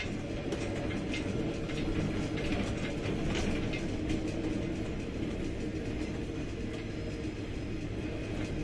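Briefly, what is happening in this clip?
Diesel locomotive running along the line: a steady engine drone under rattling and clicking from the wheels and running gear.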